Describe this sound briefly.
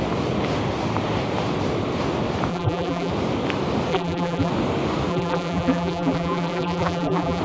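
Steady rushing of a fast-flowing river just below a waterfall, a continuous even roar of water.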